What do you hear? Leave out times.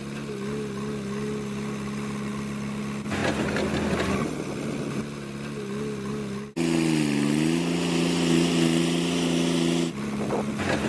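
Engine sound of heavy construction machinery, mostly a steady idle.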